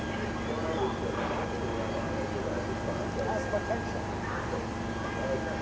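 Fire apparatus engine running with a steady drone and constant whine, under indistinct voices.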